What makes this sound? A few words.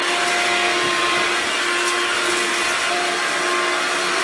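carpet cleaner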